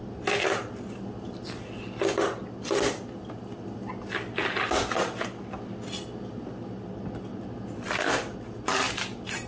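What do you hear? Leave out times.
A chef's knife cutting a whole watermelon in half on a plastic cutting board: about a dozen short, crisp cracks and crunches as the blade works through the rind and flesh, spaced unevenly with quiet in between.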